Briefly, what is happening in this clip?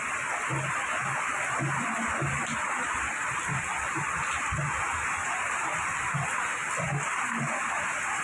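Heavy rain falling steadily, a constant even hiss of downpour, with a couple of sharp ticks of drops striking something close by.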